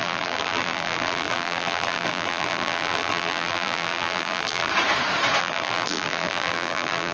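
H0-scale model train running on the layout's track: a steady rolling rumble with two sharp clicks about four and a half and six seconds in, getting quieter near the end.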